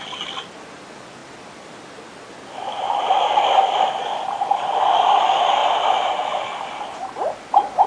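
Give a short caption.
Recorded nature sounds played through a star-projector alarm clock's small built-in speaker.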